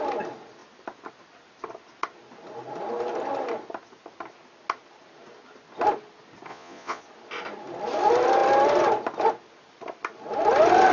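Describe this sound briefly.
Singer Inspiration 4210 sewing machine, retrofitted with a heavy-duty DC motor under microcontroller control, running in four short bursts whose pitch rises and falls with pedal pressure, with small clicks between them. It is in needle-down mode, where each release of the pedal brings the needle to rest in the down position.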